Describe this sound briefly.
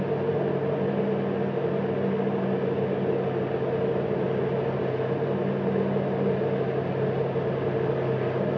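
Personal blender with an inverted cup pressed onto its motor base, its motor running steadily as it blends a thick mixture to a smooth paste.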